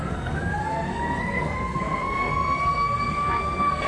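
Trains at close range: a long, high-pitched tone glides up in pitch over the first second or so and then holds, over a steady low rumble.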